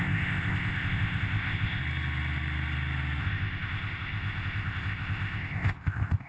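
Electric motors and propellers of an FPV H-quad quadcopter buzzing steadily in flight, heard from the onboard camera. About five and a half seconds in, a couple of knocks as it sets down on the stones and the buzz cuts off, then a short falling whine.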